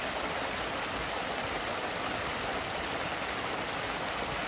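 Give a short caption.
Small natural waterfall: water pouring and splashing in a steady, unbroken rush.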